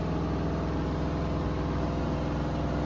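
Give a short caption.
Bosch VarioPerfect washing machine (WAT28371GB) with its EcoSilence Drive brushless motor turning the drum in a service-mode spin with a very unbalanced load: a steady motor hum.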